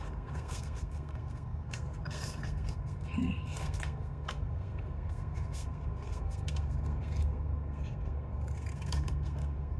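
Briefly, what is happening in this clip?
Scissors cutting a sheet of embossed cardboard: a run of irregular snips, over a steady low hum.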